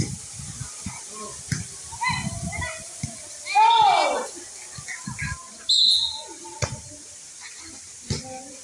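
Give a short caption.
Volleyball rally.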